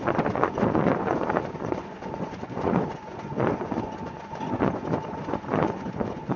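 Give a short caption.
Hoofbeats of several Standardbred harness horses trotting and pacing on a dirt track: a dense, uneven patter of hoof strikes over a steady rush of running noise. A faint, thin, steady tone sounds underneath for most of the time.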